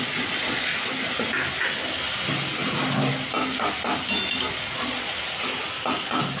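Spices sizzling in hot mustard oil in a metal kadai while a flat metal spatula stirs and scrapes them. Several sharp clicks of the spatula striking the pan come in short pairs.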